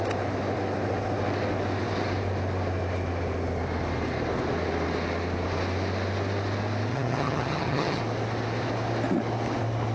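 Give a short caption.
Kawasaki Ninja 1000's inline-four engine running under way, heard from a helmet-mounted action camera over a steady low rumble.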